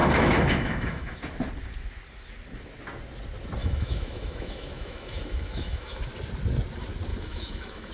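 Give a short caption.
Irregular knocks and footfalls on a shed roof of sheet metal and wooden poles as a man works on it, over a low rumble.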